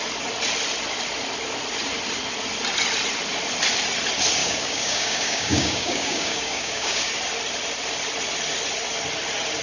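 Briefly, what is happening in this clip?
Ice hockey play on an indoor rink over a steady arena hum.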